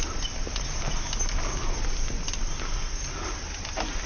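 Mountain bike rolling down a rough dirt singletrack: tyre and trail rumble with irregular clicks and rattles from the bike over bumps, under a steady high-pitched hiss.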